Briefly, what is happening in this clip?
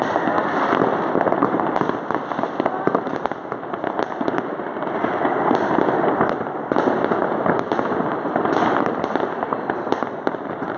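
Many fireworks and firecrackers going off at once all over a town.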